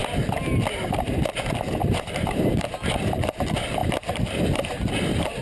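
Sound of running picked up by an action camera carried on the runner or the dog: irregular thudding footfalls and knocks, rubbing and jolting of the mount, and wind noise. It cuts in suddenly just after the start.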